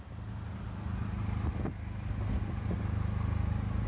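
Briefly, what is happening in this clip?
Auto rickshaw's small engine running as it drives in traffic, with wind buffeting the microphone through the open sides.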